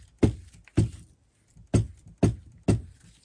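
Glue stick rubbed in quick strokes over a paper scrap lying on a cutting mat, about seven strokes in two runs with a pause of about a second between them.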